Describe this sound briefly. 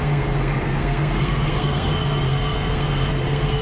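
Ursus 1224 tractor's six-cylinder diesel engine running steadily on the road at constant speed, heard from inside the cab, with a thin high whine above the engine note.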